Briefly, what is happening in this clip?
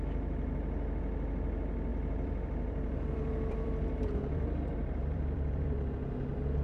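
Bobcat E50 mini excavator's diesel engine running steadily.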